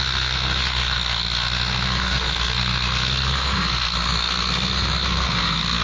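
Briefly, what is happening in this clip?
Massey Ferguson 185 tractor's four-cylinder diesel engine running steadily while it drives a rotary tiller through the soil.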